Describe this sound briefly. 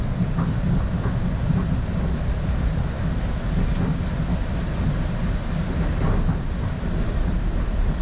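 Northstar commuter train running along the track: a steady low rumble of wheels on rail, with a few faint clicks from the rails.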